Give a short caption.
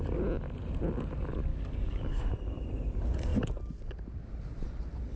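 Wind buffeting the microphone: a steady low rumble.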